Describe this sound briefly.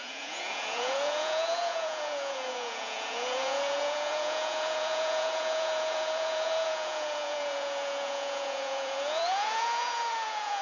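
Handheld electric drill running, its bit boring into a spiked steel tee-nut anchor in a wooden pinball playfield to drill out the stuck screw.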